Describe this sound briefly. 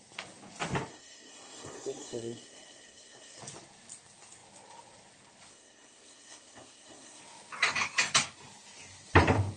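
Kitchen clatter of dishes and utensils as an egg is fetched and cracked.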